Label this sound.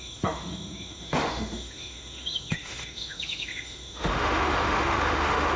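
electric motor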